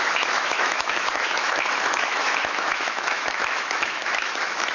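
Audience applauding, many hands clapping in a dense, even patter that holds steady, then cuts off abruptly at the end.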